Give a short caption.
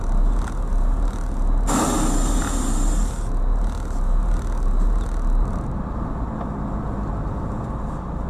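Steady road and engine rumble heard from inside a car driving in city traffic on a wet road.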